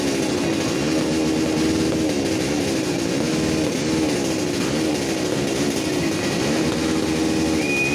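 An engine being revved over and over, its pitch swinging up and back down about once a second, steady and loud. A brief high whistle sounds near the end.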